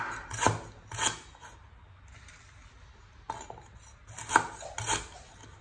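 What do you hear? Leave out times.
A cleaver slicing lemongrass stalks into thin rounds on a wooden cutting board.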